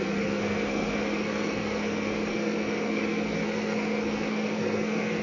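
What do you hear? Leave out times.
Ninja countertop blender motor running at full speed, blending grated cheese and pasta water into a sauce.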